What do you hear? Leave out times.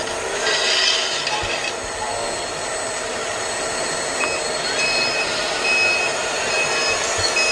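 Radio-controlled model trommel screen running: the rotating drum and its conveyor make a steady mechanical whirr as wood chips tumble through. Small electric drive motors whine, rising and falling in pitch.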